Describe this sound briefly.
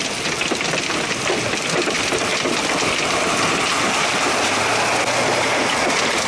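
Heavy hail, stones about an inch across, pelting down in a dense, steady clatter of countless small impacts.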